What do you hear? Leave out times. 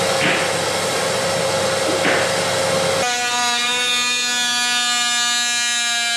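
Canister vacuum cleaner running steadily as the floor is vacuumed.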